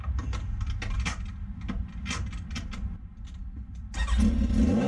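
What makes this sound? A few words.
motorcycle engine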